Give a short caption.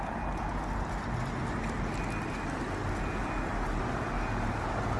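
Steady city street traffic noise: cars passing on the street below over a constant low rumble.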